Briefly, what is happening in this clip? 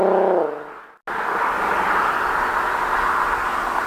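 VW Golf Mk5 R32's 3.2-litre VR6 engine and exhaust under hard acceleration, revs climbing and dropping back through quick DSG upshifts. It is heard as a string of short runs, each cut off abruptly.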